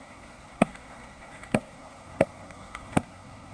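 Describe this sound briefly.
Wooden stake being driven into the ground with a wooden mallet.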